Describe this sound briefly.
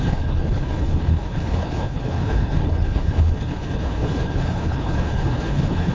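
Steady engine and road rumble heard from inside a bus cruising on the interstate, with a thin steady whine above it.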